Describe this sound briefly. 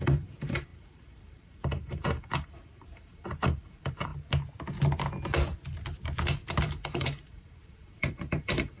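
Screwdriver backing out the small bottom-panel screws of a Lenovo ThinkPad X1 Carbon laptop.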